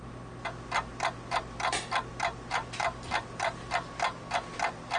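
Clock ticking steadily, about three ticks a second, beginning about half a second in, marking time while the cookies bake.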